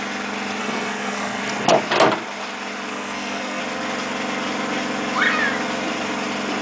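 Tailgate of an Isuzu D-Max pickup being opened: two sharp clicks close together about one and a half seconds in as the latch releases, over the steady hum of an idling engine. A short rising squeak comes about five seconds in.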